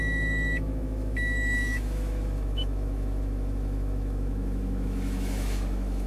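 Toyota Corolla's dashboard warning chime beeping twice, each a steady high tone of about half a second, then stopping. A steady low hum runs underneath.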